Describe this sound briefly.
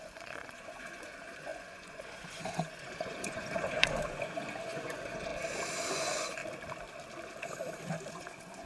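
Scuba diver breathing through a regulator, heard underwater through a camera housing.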